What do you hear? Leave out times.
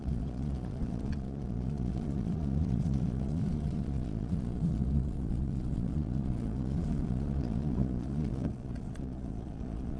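Car driving, heard from inside the cabin: a steady low rumble of engine and tyres on a wet road, with rain on the car.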